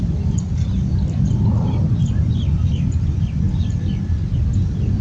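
Small birds chirping in many short, quick calls that fall in pitch, over a low rumble of wind buffeting the microphone.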